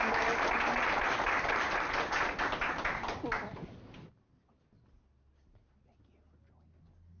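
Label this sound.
applause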